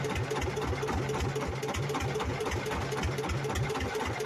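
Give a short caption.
Small fishing boat's engine running at low speed with a steady, even putter that stays unchanged throughout.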